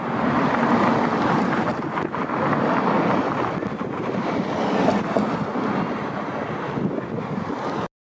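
Steady rushing noise of wind on the microphone over outdoor street ambience, which cuts off suddenly near the end.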